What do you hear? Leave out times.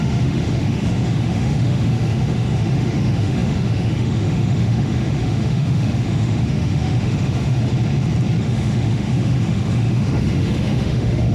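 Steady low engine rumble.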